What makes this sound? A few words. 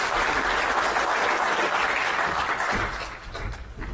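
applause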